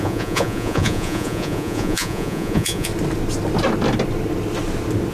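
A few sharp clicks of a lighter being struck as a pipe is lit, about a half, one and a half and two and a half seconds in, over a steady low hum.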